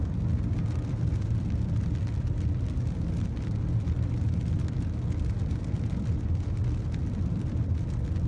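Steady cabin noise of a car driving on a wet highway in the rain: a low rumble of engine and tyres on the wet road, mixed with rain hitting the car.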